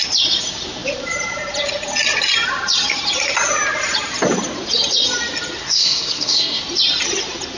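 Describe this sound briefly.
Birds chirping over light metal clinks and rattles of steel prestressing wire, clamp and anchor grips being handled.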